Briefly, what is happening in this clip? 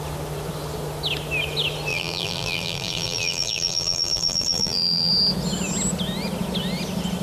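Small songbirds singing: short, varied phrases of chirps, whistled notes and trills, repeated throughout.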